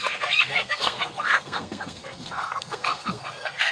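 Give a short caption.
A flock of ready-to-lay pullets clucking without pause, many birds calling at once, as they are caught and put into wire layer cages.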